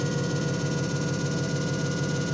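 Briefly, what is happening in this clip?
JFJ Easy Pro disc repair machine running a repair cycle: a steady motor hum and whir, with several constant tones over it.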